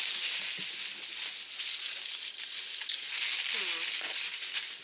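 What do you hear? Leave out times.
Packing material rustling and crinkling as hands rummage through a box, with a few light clicks.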